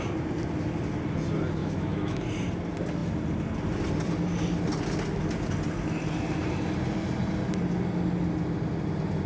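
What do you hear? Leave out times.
Mercedes-Benz Citaro C2 hybrid city bus standing at a stop with its diesel engine idling, a steady low rumble.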